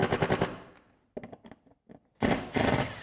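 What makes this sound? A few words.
impact driver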